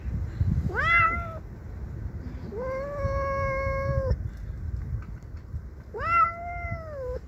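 Domestic tabby cat yowling three times, drawn-out calls of territorial anger at a neighbour's cat outside. The first call rises in pitch, the middle one is held level and longest, and the last rises then falls away; the first and last are the loudest.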